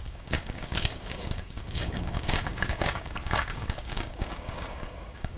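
Foil wrapper of a 2017 Panini Chronicles Baseball card pack being torn open and crinkled by hand: a faint, irregular run of crackles that thins out near the end.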